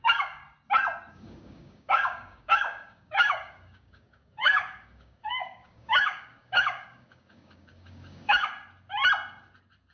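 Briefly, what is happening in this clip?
Beagle puppy barking: a string of about fifteen short barks in quick runs of two to four, with brief pauses between the runs.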